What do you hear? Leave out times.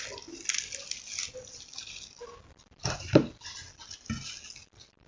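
Crisp, flaky lachchha paratha torn apart by hand, its layers crackling softly.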